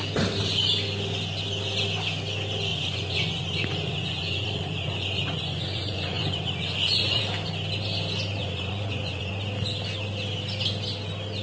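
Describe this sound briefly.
A brood of young chicks peeping continuously in a shared high chorus, with a few louder individual peeps and a steady low electrical hum underneath.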